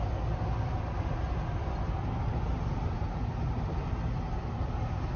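Steady low road noise inside the cabin of a car moving at highway speed.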